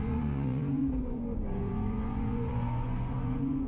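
Ford Shelby GT350R's 5.2-litre flat-plane-crank V8 heard from inside the cabin under way, its pitch climbing, dipping briefly about one and a half seconds in, then climbing again and holding steady.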